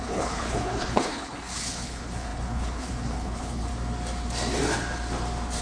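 A roundhouse kick: one sharp impact about half a second in, over a steady hum of room noise.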